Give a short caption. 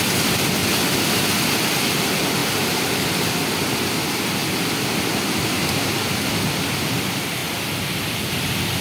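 Nor'wester storm: strong gusty wind tearing through trees, with rain hissing steadily.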